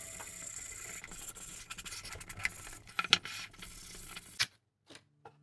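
Hand sanding the wooden edge of a bird feeder with a small piece of sandpaper: a rubbing scrape broken by a few sharp knocks, which cuts off abruptly about a second before the end.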